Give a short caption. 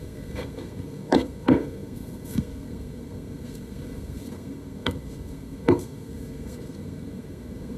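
Sharp clicks at uneven spacing over a faint steady low hum.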